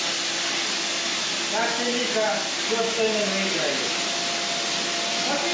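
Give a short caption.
STIHL pressure washer running, its high-pressure water jet hissing steadily as it sprays concrete walls and floor, with a faint motor hum underneath.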